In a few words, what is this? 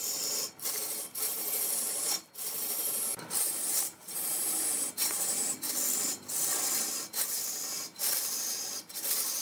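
wood scraping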